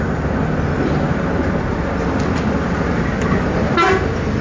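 Steady outdoor background noise, a low rumble and hiss like distant traffic, with a brief pitched call or tone about four seconds in.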